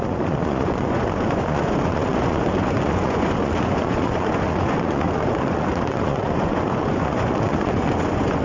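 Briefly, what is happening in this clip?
Steady rushing wind buffeting the microphone on a fast downhill ride, with no engine tone.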